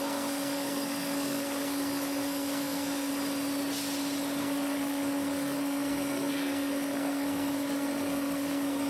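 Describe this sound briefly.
CNC plate drilling machine running through a drilling cycle: a steady, loud motor hum with a strong low tone and a weaker higher one over a whirring noise.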